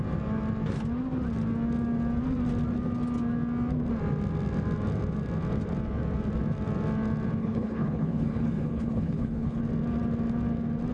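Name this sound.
rally car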